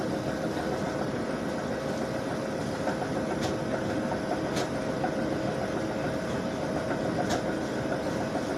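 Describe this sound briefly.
ROPA Maus 4 sugar beet cleaner-loader running steadily while its conveyor loads beet into a truck: a mechanical drone and rattle.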